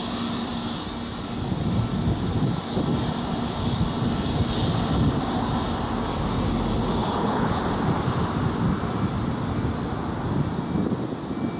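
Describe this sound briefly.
Airbus A320neo's Pratt & Whitney PW1100G geared turbofans at takeoff power as the airliner lifts off and climbs away: a loud, steady jet roar with a deep rumble underneath and a faint steady whine above it.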